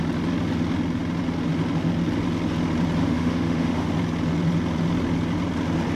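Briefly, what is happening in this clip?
Motorboat engine running at a steady speed, heard from on board: a constant low hum with a steady rushing noise over it.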